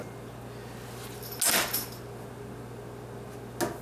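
Something slammed down hard on a kitchen countertop: one sharp, loud bang about one and a half seconds in, with a short ringing tail, then a much smaller knock near the end.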